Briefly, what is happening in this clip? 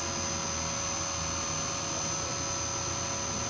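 T-REX HK450 electric RC helicopter hovering: the steady high whine of its Turnigy 2836 brushless motor and gear drive with the spinning rotor.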